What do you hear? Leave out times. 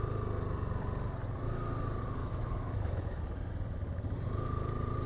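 Motorcycle engine running steadily at low speed on a rough gravel track, with a higher-pitched whine that fades in and out several times.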